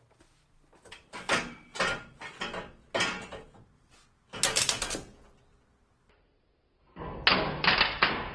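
Ratchet wrench clicking in short runs and metal tools knocking against exhaust header bolts on a Chevy 350 small block, with a louder, denser run of knocks near the end.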